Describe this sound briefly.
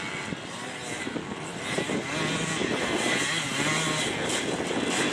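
Vintage off-road motorcycle engine revving up and dropping back again and again as the rider works the throttle, its pitch rising and falling throughout.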